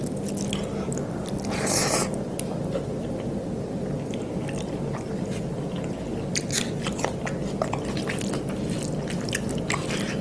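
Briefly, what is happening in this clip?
Close-miked eating sounds: chewing and wet mouth noises as rice with dal and aloo chokha is eaten by hand, with fingers mixing food on a steel plate.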